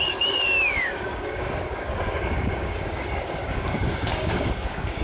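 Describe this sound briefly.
Wind buffeting the microphone, with faint voices in the background.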